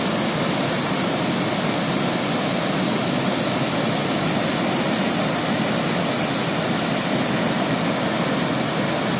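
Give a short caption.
Steady rushing of a large volume of water released through open dam spillway gates and plunging down the spillway.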